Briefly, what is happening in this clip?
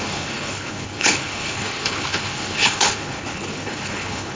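Cardboard packaging handled: a few sharp clicks and taps as a small retail box is slid out of its cardboard sleeve.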